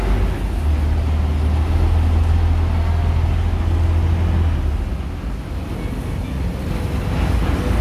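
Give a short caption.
A river ferry's engine running with a steady low drone.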